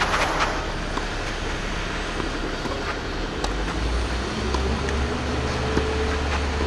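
Tennis rally: sharp racket-on-ball hits every second or so over a steady rumble of road traffic. About halfway through, a vehicle's low engine drone swells and holds.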